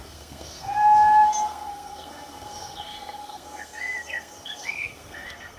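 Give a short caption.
Steam locomotive whistle from a GWR 6400-class pannier tank working an auto train.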